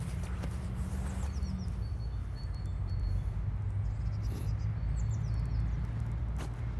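A small songbird singing short phrases of quick, high, falling notes, repeated every couple of seconds, over a steady low rumble, with a few faint footsteps on the park path.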